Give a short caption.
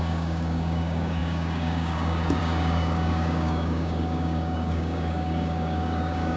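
Steady low hum of room noise.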